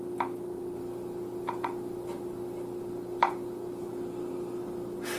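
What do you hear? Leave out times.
A faint steady hum, with a few light clicks of handling on the bench and a short rustle.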